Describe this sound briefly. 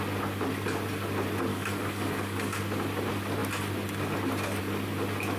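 Samsung WW10N645RBW front-loading washing machine in its wash cycle: the drum turns with a steady low hum while the laundry tumbles, giving frequent light clicks and clinks.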